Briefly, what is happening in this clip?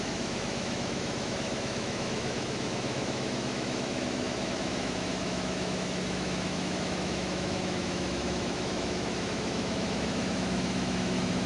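Industrial chestnut microwave drying tunnel machine running.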